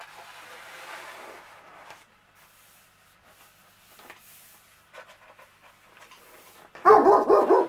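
Diamond-painting canvas and its paper backing rustling as it is unrolled and smoothed out by hand on a cutting mat. About six and a half seconds in, a dog barks loudly for about a second.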